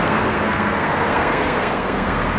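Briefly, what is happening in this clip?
A vehicle passing.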